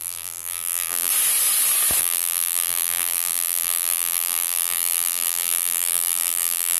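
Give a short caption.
Ginger and spring onion sizzling in hot oil in a stainless steel pot, with a metal spatula clicking and scraping against the pot.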